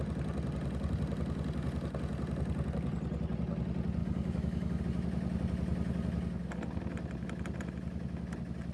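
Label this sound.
boat motor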